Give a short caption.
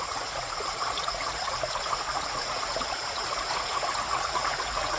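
Stream water running steadily, with insects trilling continuously in the background.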